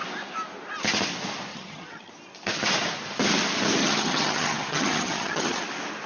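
Aerial firework shells bursting: one bang about a second in, then a quick run of bangs from about three seconds on, each fading away in a rumbling echo.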